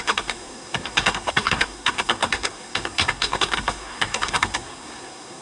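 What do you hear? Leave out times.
Computer keyboard being typed on.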